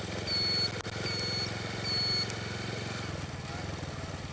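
Motorbike engine running with a steady low note, while a short high beep repeats about every 0.8 seconds. Near the end a loud police whistle blast begins, signalling a traffic stop.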